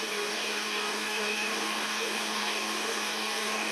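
Countertop electric blender running steadily with an even, unchanging hum, blending a liquid guava punch.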